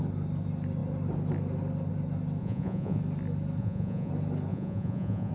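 Steady low running hum of a BTS Skytrain car on the move, with a faint high whine over it.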